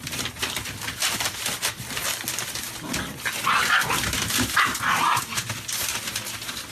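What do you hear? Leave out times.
American Staffordshire bully puppies scuffling and playing on newspaper, the paper rustling and crinkling under them.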